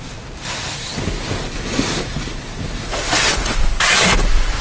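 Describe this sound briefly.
Bedding being handled in a small camper cabin: a sleeping bag's fabric shell and a sleeping mat rustling and being moved, with scattered knocks and thumps.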